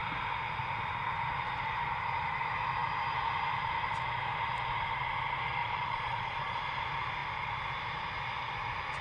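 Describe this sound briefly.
Eurofighter Typhoon jet engines (Eurojet EJ200 turbofans) running steadily at taxi power as the fighters line up on the runway: a constant whine over a low rumble.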